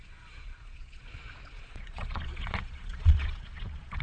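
Kayak paddle strokes splashing in the water, starting about two seconds in, over a low rumble. A loud thump comes a little past three seconds.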